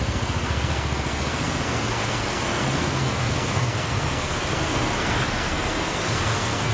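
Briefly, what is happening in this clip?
Loud, steady rush of floodwater pouring over a dam spillway.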